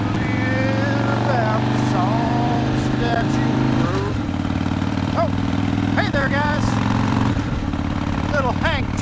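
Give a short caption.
2005 Harley-Davidson CVO Fat Boy's V-twin engine running under way, heard from the rider's seat.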